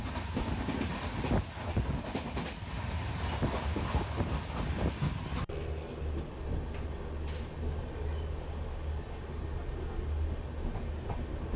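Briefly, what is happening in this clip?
Sleeper coach of an express train running at speed, heard from its open door: steady clickety-clack of the wheels over the rail joints with rushing air.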